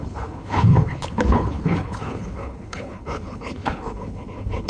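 Rottweiler panting with rapid breaths, among small clicks and rustles, with a low thump a little under a second in.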